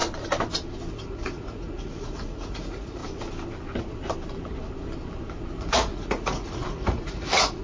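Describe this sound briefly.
Hands opening and handling a Spectra football card box and its pack.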